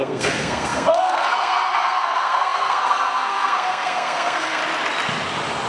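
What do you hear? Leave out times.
A basketball bouncing on a wooden gym floor, among players and spectators talking and calling out, all echoing in a large hall.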